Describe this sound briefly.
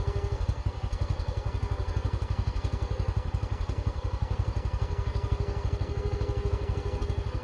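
Viel portable bandsaw mill's gasoline engine running steadily at low speed.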